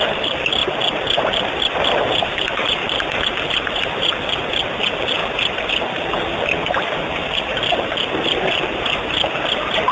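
Night chorus at a waterhole: a steady hiss with a high chirping that repeats evenly, about three times a second.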